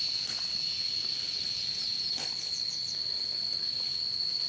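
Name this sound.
chili picking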